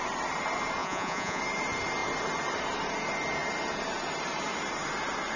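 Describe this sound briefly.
Electric heat gun running steadily, its fan blowing hot air with a constant hiss and a thin, steady high whine. It is held close to soften vinyl interior film so that the film can be peeled.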